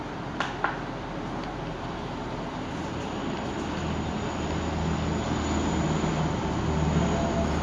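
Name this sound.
mouse click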